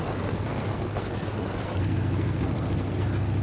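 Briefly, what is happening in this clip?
Motorcycle running with wind noise on the microphone.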